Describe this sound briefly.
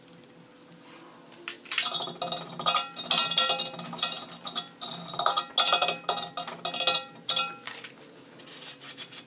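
Metal hand tools and parts clinking and scraping against a car's rear wheel hub.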